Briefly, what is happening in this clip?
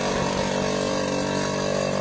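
Small motorcycle engine idling steadily, its pitch and loudness unchanging.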